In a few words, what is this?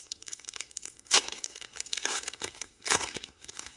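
card pack wrapper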